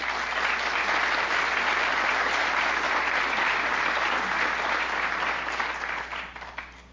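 Audience applauding, a steady spread of clapping that dies away near the end.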